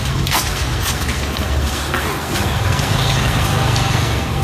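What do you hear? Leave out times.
Indistinct voices of people in the background over a steady low rumble, with scattered short knocks and clicks.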